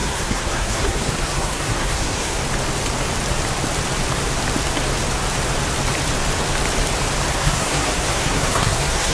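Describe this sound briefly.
Subliminal audio mix: a steady, rain-like hiss with low steady hum tones beneath it from the alpha-wave layer, and a faint steady 396 Hz pure tone.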